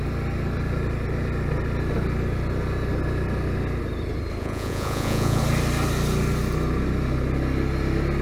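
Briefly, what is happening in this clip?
Can-Am Outlander 570 ATV's V-twin engine running under way, its note rising and falling with the throttle.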